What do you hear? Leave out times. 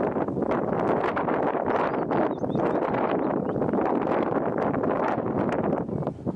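Wind buffeting the microphone: a loud, steady rushing that swells and dips, with scattered faint clicks through it.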